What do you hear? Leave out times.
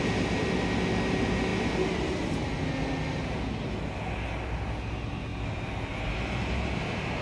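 Street traffic: the steady running of engines and tyres of passing vehicles.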